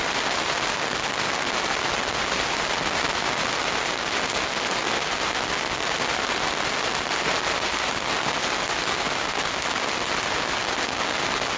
Soundscapes > Nature
24h ambiance pt-06 - 2025 04 16 07h41 - 09H00 Gergueil Greenhouse
Subject : One part out of ten of a 24h MS recording of Gergueil country side. Recorded inside a Greenhouse. Date YMD : Project starting at 20h20 on the 2025 04 15, finishing at 20h37 on the 2025 04 16. Location : Gergueil 21410, Côte-d'Or, Bourgogne-Franche-Comté. Hardware : Zoom H2n MS, Smallrig Magic-arm. At about 1m60 high. Weather : Rainy, mostly all night and day long. Processing : Trimmed added 5.1db in audacity, decoded MS by duplicating side channel and inverting the phase on right side. (No volume adjustment other than the global 5.1db).